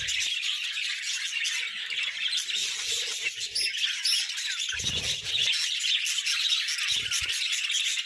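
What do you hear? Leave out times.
A flock of budgerigars chattering and chirping without a break, many birds at once, with a few soft low thumps.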